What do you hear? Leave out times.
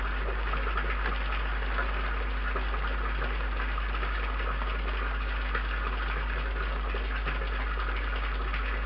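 Steady hiss and low electrical hum from a security camera's microphone, unchanging throughout, with a few faint clicks.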